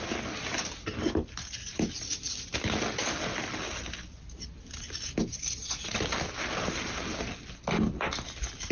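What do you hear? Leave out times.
Hands squeezing and crumbling lumps of powdery gym chalk in a tray of loose chalk: continuous soft crunching and rustling of powder, broken by irregular sharp cracks as lumps break apart.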